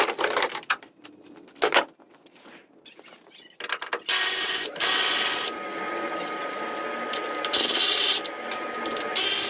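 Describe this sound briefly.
Workshop noise from stripping a crash-damaged car's front end.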